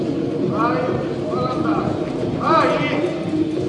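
Hoofbeats of a horse loping on the soft dirt of an arena, with people's voices talking over them.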